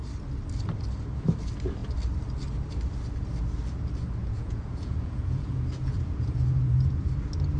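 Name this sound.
engine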